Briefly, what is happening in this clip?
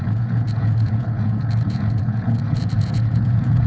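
Mountain bike riding fast on a dirt trail: a steady low rumble of tyre and wind noise with frequent light rattles, picked up by a camera mounted on the bike or rider.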